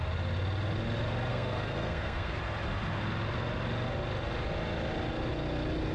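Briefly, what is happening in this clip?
Adventure motorcycle engine idling steadily.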